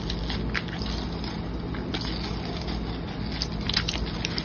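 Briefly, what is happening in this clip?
A dog biting and chewing watermelon flesh from a slice, a scatter of irregular wet crunching clicks over a steady low hum.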